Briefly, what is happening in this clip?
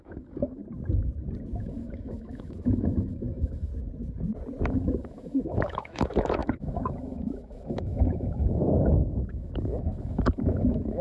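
Low, churning underwater noise, wavering throughout, with a few sharp clicks scattered through it.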